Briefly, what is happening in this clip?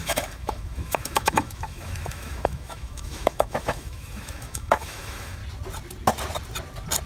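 A series of irregular, sharp knocks and taps, well over a dozen, spaced unevenly, some louder than others.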